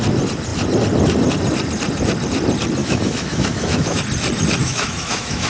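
Wind buffeting the microphone, with a rapid, even ticking in the high range over it.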